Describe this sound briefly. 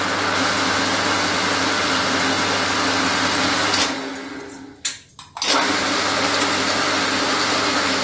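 Scattered clicks and knocks of a metal workpiece being set on a rotary table.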